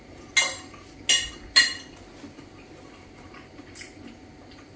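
A metal fork clinking against a ceramic plate as it picks at food: three sharp clinks in quick succession within the first two seconds, then quiet room noise.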